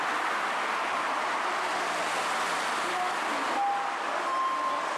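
Steady road traffic noise from cars on the multi-lane road beside the station, with a couple of short high tones about four seconds in.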